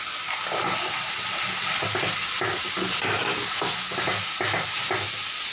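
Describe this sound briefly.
Boiled kidney beans being stirred into a tomato-onion gravy in a nonstick frying pan with a plastic spatula: soft scrapes and taps of the spatula against the pan over a steady sizzle.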